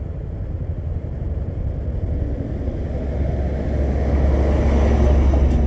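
Hino diesel tanker truck passing close in the opposite direction, its engine and tyres swelling to the loudest point in the last two seconds. Underneath runs a steady low engine rumble with wind noise.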